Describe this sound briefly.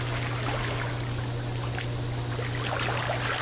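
Swimming pool water splashing and lapping.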